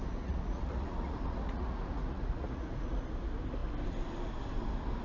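Steady low rumble of outdoor street ambience in a town square, with traffic noise.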